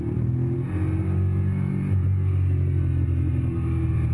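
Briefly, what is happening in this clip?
Honda VTR1000's 90-degree V-twin engine running loudly under way, heard from on the bike.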